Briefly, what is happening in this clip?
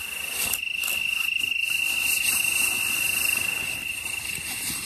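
Crickets trilling, one steady high-pitched trill.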